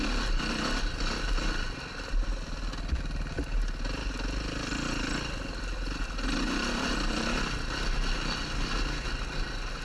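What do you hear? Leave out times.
KTM 530 single-cylinder four-stroke enduro motorcycle engine running as it is ridden, rising and falling with the throttle, with a few sharp knocks.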